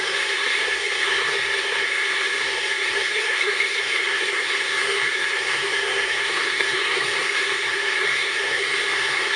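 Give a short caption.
BF20 mini milling machine spindle running at about 3200 rpm while an end mill side-cuts 6061 aluminium on a slow hand-fed conventional pass: a steady whine with several high-pitched tones. The setup leaves a rippled finish on the side wall.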